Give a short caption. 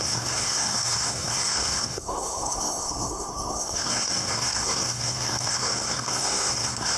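Dry dead palm fronds crackling and rustling as a vervet monkey climbs down through them.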